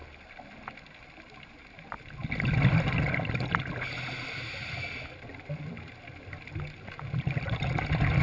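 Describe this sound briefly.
Scuba diver's exhaled bubbles from a regulator, heard underwater.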